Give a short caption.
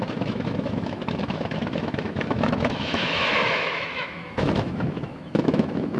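Aerial fireworks bursting in a rapid, dense run of bangs and crackles.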